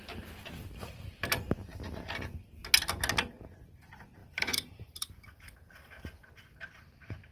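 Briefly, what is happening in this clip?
Steel wrench and cultivator hardware clinking and knocking off and on as disc hillers are unbolted from a tractor cultivator's shanks.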